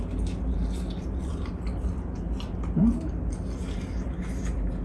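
Crunchy bites and chewing of air-fried menbosha (Chinese-style fried shrimp toast), a run of crisp crackles from the fried bread crust. A short hum about two and a half seconds in.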